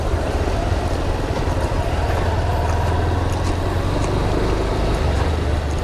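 Motorcycle under way on a road, recorded from the rider's own bike: a steady engine hum mixed with heavy, unbroken low wind rumble.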